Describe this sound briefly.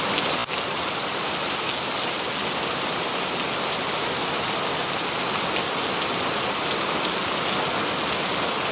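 Steady rain falling on a car's roof and windshield, heard from inside the cabin. The rain noise is even throughout.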